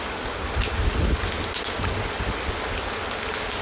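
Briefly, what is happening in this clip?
Light rain, scattered drops ticking irregularly.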